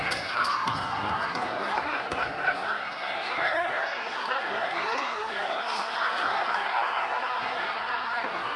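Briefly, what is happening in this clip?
Live basketball game sound in a gymnasium: many overlapping voices from players and crowd, with a basketball bouncing on the hardwood floor.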